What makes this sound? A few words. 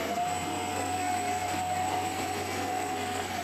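truck engine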